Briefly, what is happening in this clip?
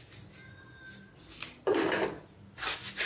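Knife cutting through brinjal (eggplant) held in the hand, with soft, irregular slicing scrapes and small clicks, and the occasional knock of a cut piece landing in a steel plate.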